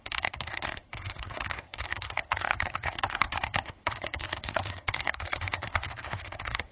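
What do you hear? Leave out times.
Fast, continuous typing on a Thinkway Tauche.T 301 mechanical keyboard with silent linear switches.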